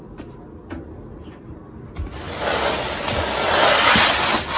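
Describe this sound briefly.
Damp laundry being pulled out of a front-loading washing machine drum and handled: a few light knocks and clicks.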